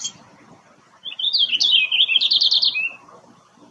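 Male purple finch singing one rich, fast warble of about two seconds that ends in a quick run of repeated notes, after a single short high chirp near the start.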